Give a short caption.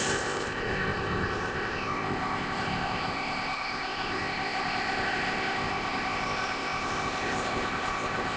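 Firstar 2000 motor glider's electric motor and propeller, heard from the onboard camera.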